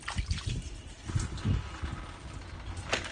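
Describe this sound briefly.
Hand brush scrubbing a rubber slide sandal on a concrete laundry tank, in runs of rapid back-and-forth strokes broken by short pauses.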